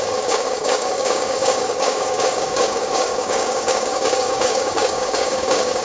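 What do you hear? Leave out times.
Dhol-tasha ensemble playing: the tasha drums keep up a continuous rapid roll under a steady beat of dhol strikes.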